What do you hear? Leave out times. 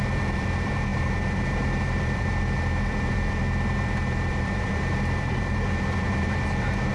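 Cessna 172's piston engine and propeller droning steadily, heard from inside the cockpit.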